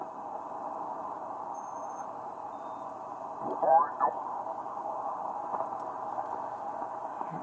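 Shortwave receiver tuned in lower sideband on the 40-metre amateur band, giving a steady band hiss through its narrow audio passband. About three and a half seconds in, as the dial sweeps past a station, a brief snatch of single-sideband voice slides up in pitch.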